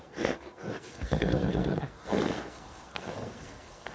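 A horse close up making several short, breathy vocal sounds, the longest and loudest lasting nearly a second about a second in, with a sharp knock a little after three seconds.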